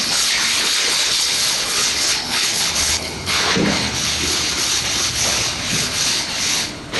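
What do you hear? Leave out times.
Cloth rubbing beeswax over a flat MDF board: a faint, steady rubbing made of many light strokes.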